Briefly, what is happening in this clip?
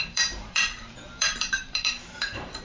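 Metal cutlery clinking and scraping against ceramic dinner plates during a meal: a string of irregular sharp clinks.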